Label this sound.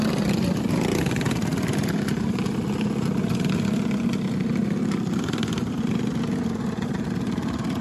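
go-kart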